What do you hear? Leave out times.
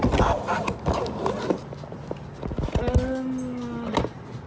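Cardboard toy box and its packaging being handled and pulled open: irregular scraping, tapping and crackling.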